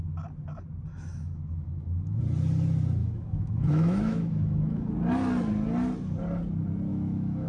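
Straight-piped C7 Corvette Grand Sport's 6.2-litre LT1 V8 running at low speed, then pulling harder from about two seconds in. It rises in pitch in several short surges, the clearest near the middle, as heard from the open-top cockpit.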